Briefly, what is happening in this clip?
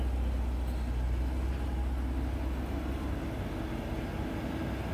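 Diesel engine of a Komatsu PC78US-8 compact excavator running steadily at idle, a low, even rumble.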